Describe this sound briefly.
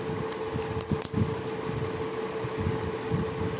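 Clear plastic shrink-wrap crinkling and crackling in scattered short bursts as it is picked at and peeled off a small cosmetics box, over a steady low hum.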